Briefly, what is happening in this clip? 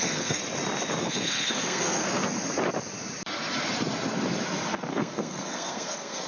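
Jet aircraft on final approach passing low overhead one after another, their engines loud, with a whine that falls in pitch as each one goes by. The sound changes abruptly several times as one pass gives way to the next.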